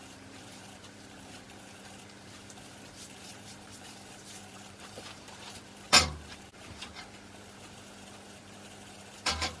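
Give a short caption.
A paintbrush knocking against the rim of a metal paint tin: about ten sharp clinks with a short metallic ring, irregularly spaced, over a faint steady hum.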